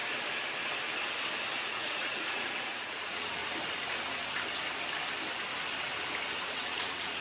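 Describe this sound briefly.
Hot-spring water pouring from a bamboo spout into a stone outdoor bath: a steady splashing trickle.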